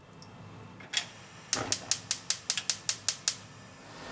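Gas stove burner igniter clicking rapidly, about five clicks a second for nearly two seconds, then the flame catching with a steady hiss as the pan of broth is heated to a boil.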